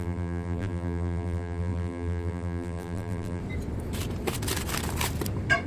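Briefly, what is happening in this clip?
Steady low rumble of background noise, with short bouts of metallic scraping and clicking, four of them, as piston rings are worked by hand onto a Caterpillar 3406C diesel piston.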